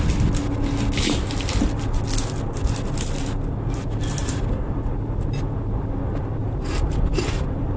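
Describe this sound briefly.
Fingers tearing apart crispy fried mullet and picking up rice from a plate: a scatter of faint crackles and clicks over a steady low rumble.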